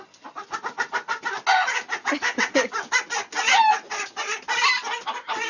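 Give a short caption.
A chicken squawking and clucking rapidly and loudly as a child grabs and holds it: the bird's alarm at being handled.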